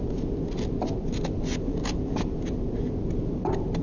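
Small scissors snipping through felt, trimming the excess off around a doll shoe: a run of faint, short clicks, about two or three a second.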